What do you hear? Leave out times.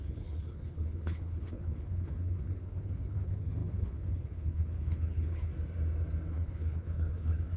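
Approaching diesel train's locomotive giving a steady low rumble that grows gradually louder as it nears, with a few sharp clicks along the way.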